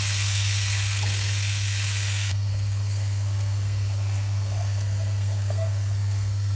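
Butter sizzling and foaming in a cast-iron pan for about three seconds, starting and cutting off abruptly, over a steady low hum that carries on after the sizzle stops.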